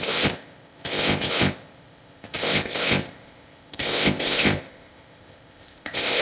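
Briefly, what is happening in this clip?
Unicorn industrial sewing machine stitching a rolled hem with a hemmer foot, run in about a dozen short stop-start bursts as the fabric is eased around the curved hem.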